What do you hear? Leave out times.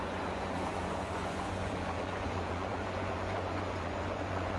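Tipper truck's diesel engine running steadily as its raised bed tips out a load of sand, a constant low hum under an even rushing noise.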